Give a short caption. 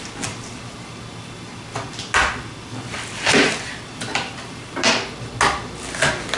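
A knife chopping an onion on a cutting board.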